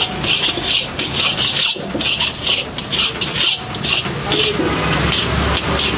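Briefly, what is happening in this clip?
Flat metal spatula scraping and knocking against an iron kadai as a thick paste is stirred and turned, with rapid, irregular clinks and scrapes. A steady low hum runs underneath.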